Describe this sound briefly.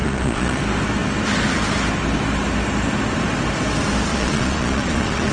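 Fire apparatus engine running steadily, a low rumble with a steady hum, while it pumps water to the aerial ladder's stream.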